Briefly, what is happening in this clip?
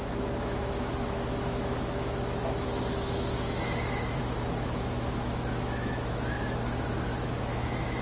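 A bird singing outside the window.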